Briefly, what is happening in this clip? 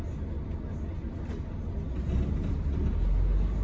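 Inside a Volvo B12BLE bus on the move: its rear-mounted six-cylinder diesel and drivetrain run with a steady low rumble over road noise.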